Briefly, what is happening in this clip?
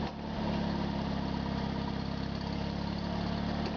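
Small engine, started cold to power the welder, running steadily.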